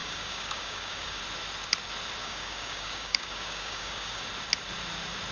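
Computer mouse clicking four times, two of them quick double clicks, about a second and a half apart, over a steady hiss. A low hum comes in near the end.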